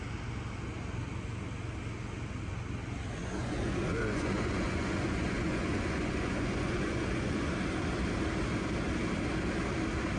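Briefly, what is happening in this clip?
Steady low rumble of a car heard from inside the cabin, with its engine running.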